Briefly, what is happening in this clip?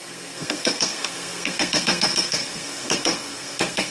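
Hammer blows on a wood chisel, chopping waste out of a clamped pine block between saw kerfs. The blows come in quick runs of sharp taps with short pauses between them, some with a slight metallic ring.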